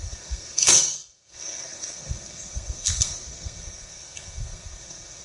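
PCP air rifle (GunPower Stealth with a 24-inch barrel and suppressor) firing one shot about a second in, a single sharp crack. A second, quieter click comes about two seconds later.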